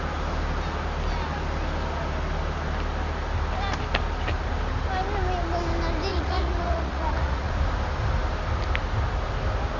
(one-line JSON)
{"title": "luna park, Novigrad, Croatia - glittery and dark side of luna park", "date": "2013-07-15 20:56:00", "description": "amusement park sound scape from front and back side", "latitude": "45.32", "longitude": "13.56", "altitude": "4", "timezone": "Europe/Zagreb"}